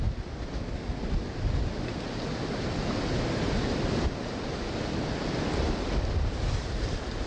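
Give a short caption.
Wind buffeting the camera microphone with a low rumble, mixed with the irregular rustle and crunch of footsteps through dry fallen leaves.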